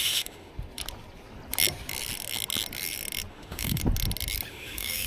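Purelure SilverFeather baitcasting reel whirring in several bursts, its spool and gears spinning, with a few low thumps near the end.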